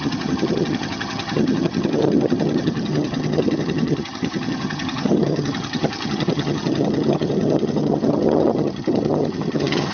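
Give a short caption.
Yamaha SR125's single-cylinder four-stroke engine running just after starting, idling unevenly with small surges of throttle.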